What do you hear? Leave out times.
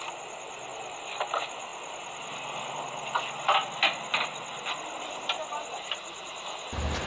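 Hand socket ratchet with an extension turning a bolt: scattered metallic clicks and knocks.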